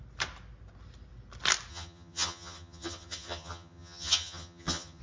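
Homemade slime, still a little sticky, being squeezed and stretched by hand, giving scattered sharp clicks and pops, the loudest about one and a half seconds in and again past the middle.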